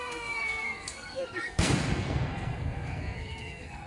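A single black-powder cannon shot: a sharp, loud bang about two seconds in, followed by a long low rumble that fades away.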